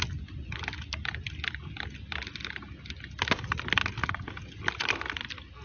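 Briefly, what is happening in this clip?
Irregular small clicks and taps as a sabiki handline and a small caught fish are handled in a wooden canoe, over a steady low rumble.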